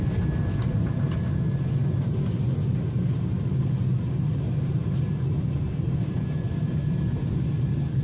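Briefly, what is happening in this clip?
Cabin sound of a Siemens Avenio low-floor tram on the move: a steady low rumble of wheels on rail and running gear.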